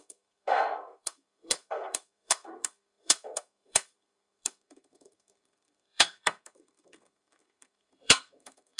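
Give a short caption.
Small magnetic balls clicking sharply as they snap onto each other, dozens of separate clicks at uneven intervals.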